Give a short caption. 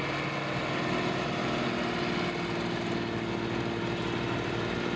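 Fiat 1380 DT tractor's six-cylinder diesel engine running steadily under heavy load while pulling a plough through wet, muddy soil.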